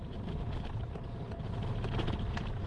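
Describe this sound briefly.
A motor vehicle passing by.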